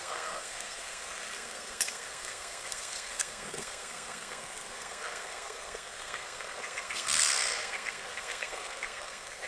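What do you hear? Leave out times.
Ducks calling now and then with short quacks over a faint steady background.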